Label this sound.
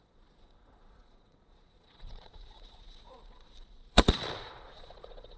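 shotgun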